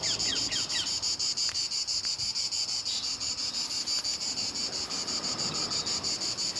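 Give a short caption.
Insects chirring.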